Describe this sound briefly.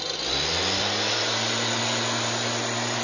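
Stihl SR 420 backpack mist blower's two-stroke engine idling.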